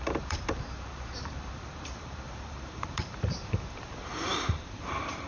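Two sharp clicks about two and a half seconds apart, the first the louder, each followed by a few softer knocks: the shotgun being handled on the rest while it is aimed. A soft breathy rustle follows near the end.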